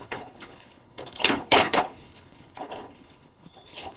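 Puffed rice being scooped and stirred by hand in a steel kadai, a few separate dry rustles and crunches, the two loudest about one and a half seconds in, as the muri is worked into warm melted jaggery.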